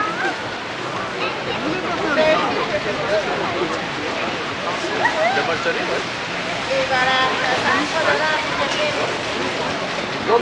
Place Jacques-Cartier, Montréal, QC, Canada - Place Jacques Cartier
Recording in front of a Maple syrup stand and a light installation, where multiple groups of people are walking through. This is a low amount of people that would usually fill up this area due to its proximity to various shops and restaurants. There was also supposed to be a small winter festival in this area.
Québec, Canada, 2 January 2021, 17:58